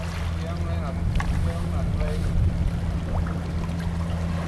菓葉村, Huxi Township - Small fishing port
Small fishing port, In the dock, Tide
Zoom H2n MS+XY